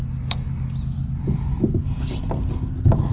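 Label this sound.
PVC pipe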